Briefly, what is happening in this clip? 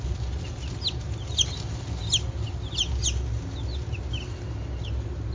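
Newly hatched chicks peeping.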